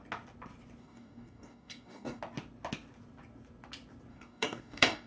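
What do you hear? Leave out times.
Close-miked eating: scattered short clicks of chewing and chopsticks on a bowl.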